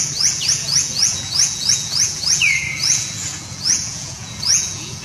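Birds chirping: a quick run of short high chirps, about five a second at first and then sparser, with one falling whistle about two and a half seconds in, over a steady low hum.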